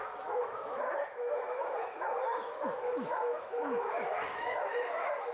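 Boar-hunting dogs barking and yelping, with many short calls coming quickly and overlapping.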